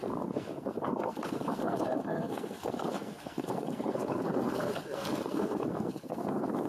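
Steady splashing and sloshing of water at the side of a small boat, where a hooked sturgeon thrashes at the surface as it is brought to the net.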